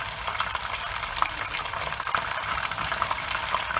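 Very hot oil sizzling and crackling around a turmeric-and-salt-rubbed rohu fish head frying on high heat: a steady hiss dotted with many small pops.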